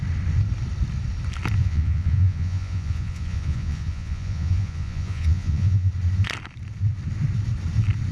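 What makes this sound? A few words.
wind and water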